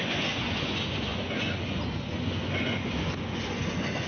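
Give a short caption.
Double-stack container train's well cars rolling past at trackside: a loud, steady run of steel wheels on the rails.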